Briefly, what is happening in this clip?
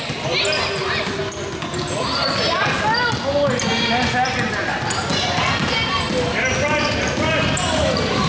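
Youth basketball game on a hardwood gym floor: a ball bouncing, sneakers squeaking and thudding on the court, and players and onlookers calling out in the echoing hall.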